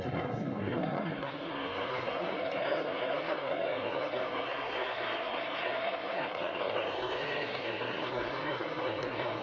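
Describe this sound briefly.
Pratt & Whitney F135 jet engine of an F-35B Lightning II, loud and continuous as the jet passes.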